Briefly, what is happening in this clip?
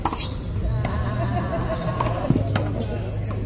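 A frontón rally: the ball smacks against the front wall, the ground and the players' strikes in a quick, irregular run of sharp cracks.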